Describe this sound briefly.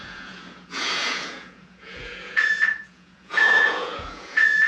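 Interval timer countdown.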